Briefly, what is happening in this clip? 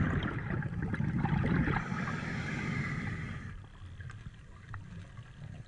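A scuba diver breathing underwater through a regulator.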